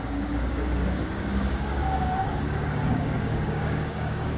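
Kiha 350 diesel railcar running along the line, heard from on board: a steady low engine hum under a wash of running noise, the engine note thickening a little about halfway through.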